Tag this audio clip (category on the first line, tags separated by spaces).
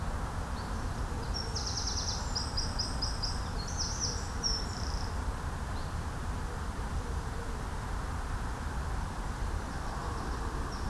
Soundscapes > Nature
alice-holt-forest field-recording meadow natural-soundscape nature raspberry-pi